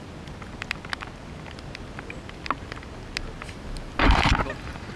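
Rustling and scattered small clicks close to the microphone, from the camera being brushed or handled. A louder, brief scraping rustle comes about four seconds in.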